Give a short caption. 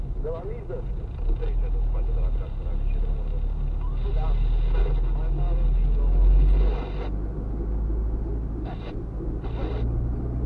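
Low rumble of a car driving in city traffic, heard from inside its cabin, swelling and easing with speed, with voices underneath.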